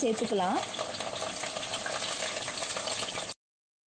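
Chopped shallots sizzling steadily in hot oil in a clay pot as they are stirred with a wooden spatula. The sound cuts off suddenly near the end.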